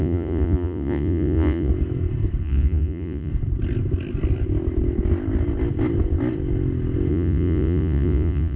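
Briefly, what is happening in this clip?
Race ATV's engine running hard under the on-board camera, with frequent knocks and rattles from the machine bouncing over a rough dirt trail.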